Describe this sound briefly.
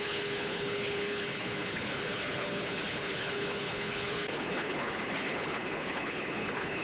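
Colliery pit-cage winding machinery running.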